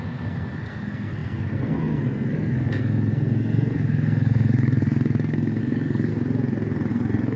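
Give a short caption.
Road vehicle engine running amid traffic noise.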